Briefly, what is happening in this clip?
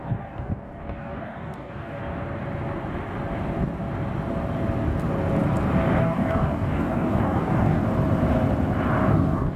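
Mitsubishi CRJ900 regional jet's twin rear-mounted turbofans on the takeoff roll.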